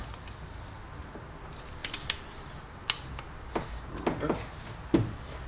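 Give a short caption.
A torque wrench clicking and knocking as bolts are tightened to 9 foot-pounds: a dozen or so scattered sharp metal clicks, some in quick pairs.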